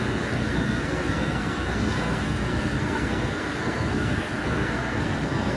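Steady city street noise: a low traffic rumble with the faint steady hum of a CAF light-rail tram standing at the platform.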